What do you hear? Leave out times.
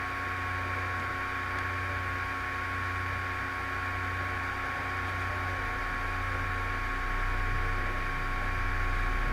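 Steady electrical mains hum with a faint hiss, from a noisy recording line.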